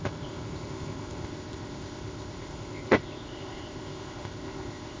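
Steady low hum of a boat motor under a light wash of wind and water noise, with one sharp click a little past halfway.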